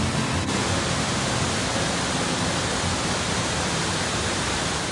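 Waterfall and gorge stream rushing steadily: an even, unbroken hiss of falling water.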